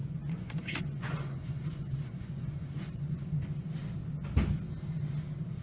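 Handling noise at a laser printer's plastic underside: a few faint clicks and a single short thump about four and a half seconds in, over a steady low hum.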